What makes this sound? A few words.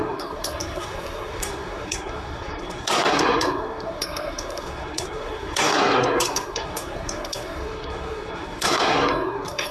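pistol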